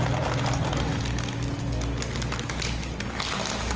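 A dog chewing a biscuit: scattered crisp crunching clicks, a few sharper ones about two and a half seconds in, over a steady low hum.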